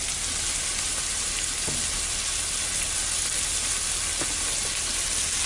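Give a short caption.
Diced carrots, onions and raisins sizzling steadily in hot oil in a frying pan.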